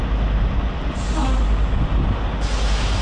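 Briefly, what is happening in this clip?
Heavy diesel truck noise.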